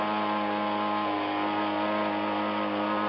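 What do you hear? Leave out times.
ZDZ 40 single-cylinder two-stroke petrol engine of a large model aeroplane, running with its propeller turning.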